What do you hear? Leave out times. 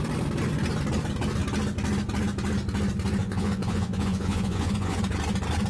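1994 Carrera 235 Viper boat's sterndrive engine idling steadily on its trailer, run out of the water on a garden-hose water supply.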